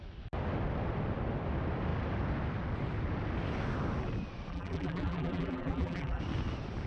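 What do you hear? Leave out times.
Wind noise from airflow rushing over the camera microphone on a hang glider in flight.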